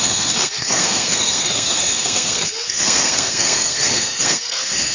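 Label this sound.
grinder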